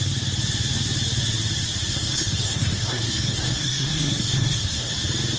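A small engine running steadily with a fast low pulse, under a steady high-pitched buzz; a single sharp click about two seconds in.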